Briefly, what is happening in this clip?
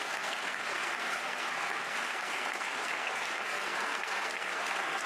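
Audience applauding.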